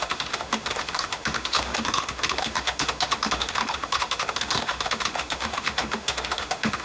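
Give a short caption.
Steady touch-typing on an Acer KU-0906 rubber-dome keyboard: a quick, continuous run of clicky keystrokes. The click is just the keys themselves; the rubber-dome mechanism underneath is very quiet.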